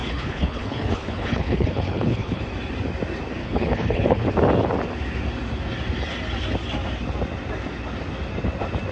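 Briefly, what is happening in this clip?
Passenger coaches rolling past on the rails: a steady rumble of wheels on track with irregular clicks and knocks as the wheels run over rail joints.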